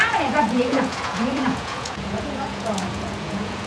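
Steady rain falling on foliage and wet concrete, an even hiss of drops. Faint voices in the first second or so, and a steady low hum joins about halfway through.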